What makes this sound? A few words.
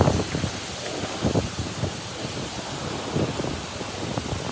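wind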